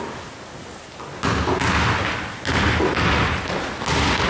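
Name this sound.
basketball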